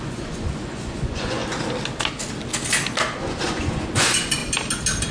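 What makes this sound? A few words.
egg beating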